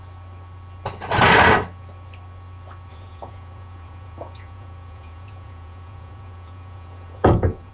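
A steady low hum with a brief loud rush of noise about one and a half seconds in, then a sharp knock near the end as the can of club soda is set down on the table.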